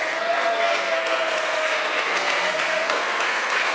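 Audience applauding. One long, wavering held cheer sounds over the first half of the applause.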